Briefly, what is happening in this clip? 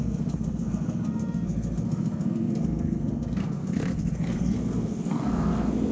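Vespa scooter engines running in a group, idling while stopped.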